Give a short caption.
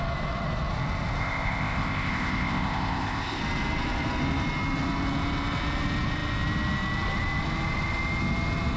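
Sur Ron Light Bee electric dirt bike under way.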